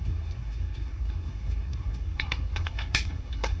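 Scattered light clicks and taps from makeup tools and compacts being handled, more of them near the end, over a low steady hum.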